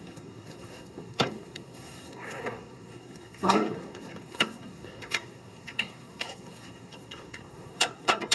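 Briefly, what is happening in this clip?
Outer tie rod end being fitted into the steering knuckle of a 1966 Pontiac LeMans and its nut tightened with a wrench.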